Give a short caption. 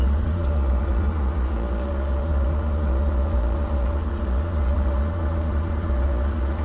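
Cat 306 mini excavator's diesel engine running steadily, heard from inside the cab, while wood and brush crack and splinter several times as the bucket works through them.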